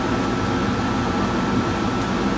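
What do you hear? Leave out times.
Steady mechanical hum and hiss of aquarium equipment, such as a filter or air pump, running continuously, with a thin high whine above it.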